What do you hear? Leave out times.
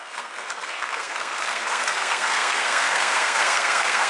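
Large seated audience applauding.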